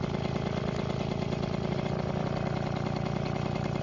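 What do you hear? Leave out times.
Paramotor engine idling steadily.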